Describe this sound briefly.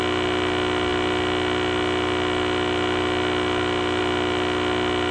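Steady electrical hum with a buzzy edge, unchanging throughout.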